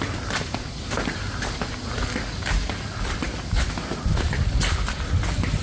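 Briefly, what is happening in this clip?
Footsteps of someone walking along a concrete path: a run of light, uneven taps over a low background rumble.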